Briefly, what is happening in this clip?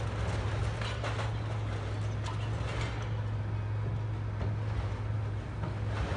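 Diesel engine of a tracked excavator running steadily while its bucket breaks up and drags the debris of a demolished wood-frame house, with bursts of cracking wood and crashing rubble.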